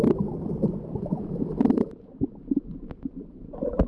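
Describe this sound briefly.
Muffled underwater rumble and gurgling of water moving around a GoPro in its waterproof housing while snorkelling, with scattered sharp clicks.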